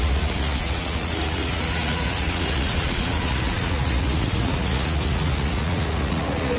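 Steady cabin noise of a moving vehicle: a low road-and-engine rumble under an even hiss.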